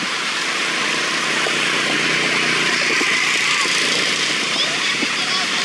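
Outdoor background noise: a steady hiss that slowly swells and then eases off again, with a few faint ticks.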